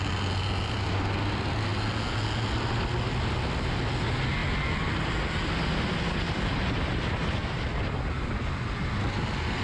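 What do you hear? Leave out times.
IAME KA100 kart's 100cc two-stroke engine running hard at racing speed, heard from the driver's seat. The engine note holds fairly steady for most of the time.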